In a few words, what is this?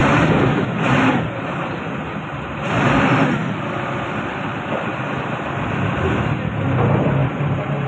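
forklift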